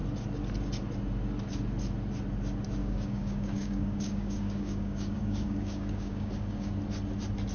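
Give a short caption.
Short, irregular scratchy strokes of hand scrubbing on a dirt bike, over a steady low motor hum.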